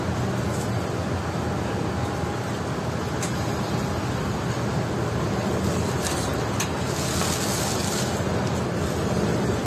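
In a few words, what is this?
bus horn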